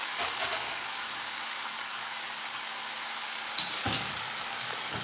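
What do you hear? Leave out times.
Bok choy sizzling as it stir-fries in a pan, a steady hiss.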